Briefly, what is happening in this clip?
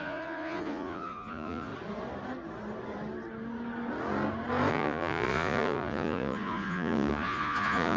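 A car doing donuts, its engine revving up and down over and over while the tyres squeal.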